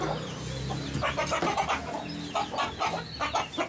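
Chickens clucking in quick runs of short, repeated clucks.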